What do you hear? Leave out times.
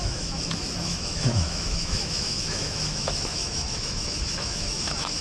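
A steady, high-pitched insect chorus: a shrill, rapidly pulsing chirring that does not let up, over a low rumble.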